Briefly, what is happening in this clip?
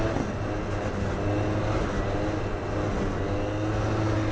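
MBK Booster 50cc two-stroke scooter engine running at a steady cruising pitch under way, with wind rush.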